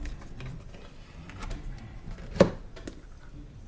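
Small clicks and taps of nail-stamping tools handled against a metal stamping plate, with one sharp click about two and a half seconds in.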